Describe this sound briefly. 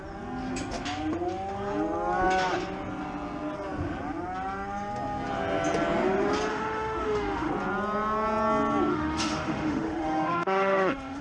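Many cattle mooing at once in a crowded pen, their calls overlapping and rising and falling in pitch without a break. A few sharp knocks sound among them.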